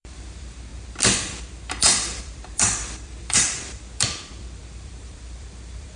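Fingertips pressing into and pulling out of clear slime in a glass dish, making five sharp, sticky pops about three-quarters of a second apart.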